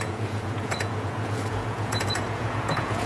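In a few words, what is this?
cash register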